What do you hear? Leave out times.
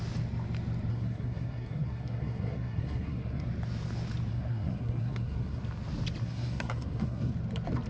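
Steady low hum of a boat engine running, with scattered light clicks and knocks of fishing line and gear being handled on the boat.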